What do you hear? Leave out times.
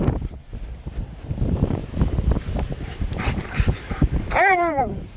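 Gloved hands digging and scooping snow, with crunching and scuffing against the camera.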